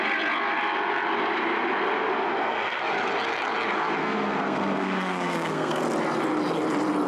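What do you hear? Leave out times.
A pack of race trucks at speed on an oval track, many engines running hard together, the engine notes rising and falling as the trucks pass by.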